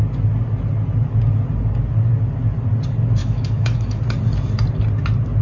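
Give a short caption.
A steady low hum.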